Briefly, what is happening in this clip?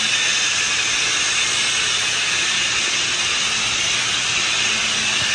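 N scale model freight trains, led by Kato AC4400CW locomotives, running at full throttle on the layout's track: a steady whirring hiss with a faint low hum.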